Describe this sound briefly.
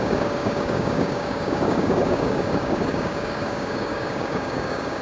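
Motorcycle riding at highway speed.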